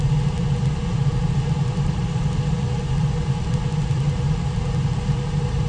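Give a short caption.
Brooks River water rushing over Brooks Falls and the rapids below it: a steady low rumble.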